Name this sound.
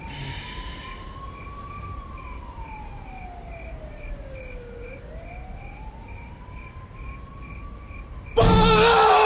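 siren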